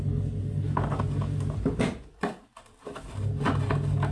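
Screwdriver clicking and scraping on the mounting screws of a home theatre subwoofer's woofer as it is unscrewed, with a sharp knock about two seconds in. A steady low hum runs underneath, cutting out for about a second and a half in the middle.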